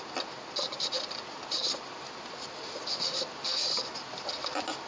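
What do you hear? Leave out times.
Oil filter housing cover being turned by hand onto its threads: irregular light clicks and scrapes as the cap is screwed down and fingers work around it.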